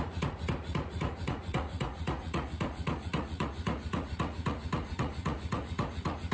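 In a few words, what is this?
power hammer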